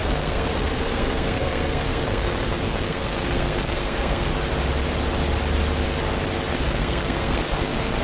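Steady hiss with a faint, steady low hum underneath: the background noise of the recording, with no distinct event.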